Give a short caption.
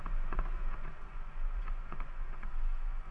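Jeep running slowly over rough off-road ground.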